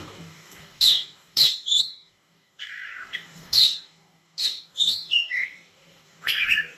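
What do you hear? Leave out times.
Oriental magpie-robin (kacer) singing loudly: a long run of short phrases of clear whistles mixed with harsher notes, following one another quickly with brief pauses between them.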